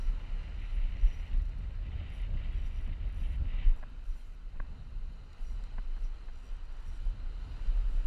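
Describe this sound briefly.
Wind buffeting the microphone in uneven gusts, over surf washing and breaking on the beach.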